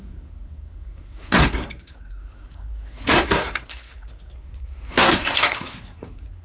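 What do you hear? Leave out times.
Samsung CRT television being smashed by repeated blows from a heavy wooden block.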